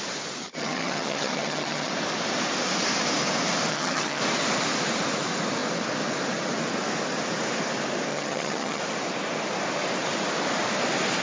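Ocean surf breaking and washing up onto a sandy beach: a steady rushing hiss of waves, with a momentary drop-out about half a second in.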